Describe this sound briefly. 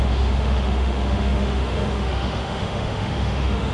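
Steady machine hum with a low rumble, unchanging throughout.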